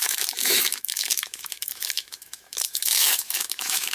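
Foil wrapper of a football card pack crinkling and tearing as hands pull it open. The crackle is loudest near the start and again about two and a half seconds in.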